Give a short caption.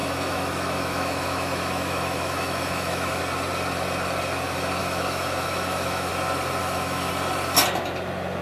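Skid steer engine running steadily at idle.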